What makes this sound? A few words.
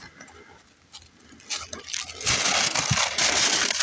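footsteps in snow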